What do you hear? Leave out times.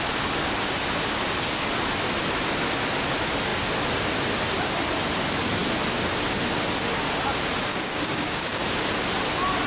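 Heavy rain falling: a loud, steady hiss throughout, with faint voices now and then.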